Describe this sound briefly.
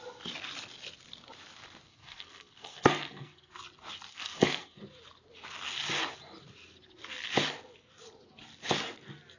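Kitchen knife slicing green onions on a wooden cutting board: crisp crunches as the blade cuts through the stalks, with about five sharp knocks of the blade on the board at uneven intervals.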